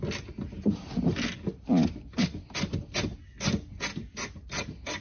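Small hand socket ratchet clicking in short, regular strokes, about three a second, as it works a 10 mm solenoid mounting bolt loose on a golf cart frame.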